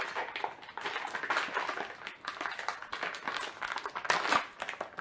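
Small plastic wrapper of a blind-bag packet being crinkled and torn open by hand: a dense, continuous crackling rustle, louder about four seconds in.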